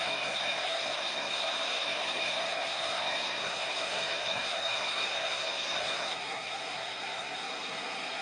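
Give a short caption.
F-35A Lightning II's Pratt & Whitney F135 turbofan running on the ground: a loud, steady high-pitched whine over a rush of noise.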